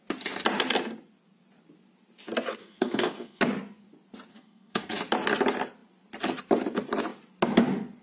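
Bursts of clattering and scraping on a wooden desk, about six in all with short quiet gaps between them: the plastic cable-hole grommet cover and a sheet of paper being knocked and pushed about over the hole.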